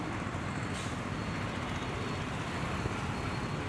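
Steady road traffic noise: engines and tyres of buses and cars passing on the surrounding roads.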